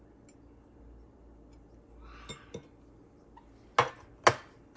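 Table knife and ceramic plate clinking as they are set down: a couple of light taps, then two sharp clinks about half a second apart near the end.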